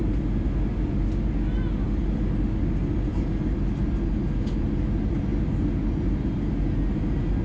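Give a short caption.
Steady, loud cabin rumble of an Airbus A320-214 on final approach, heard from a forward window seat beside the CFM56-powered wing: engine and airflow noise holding an even level throughout.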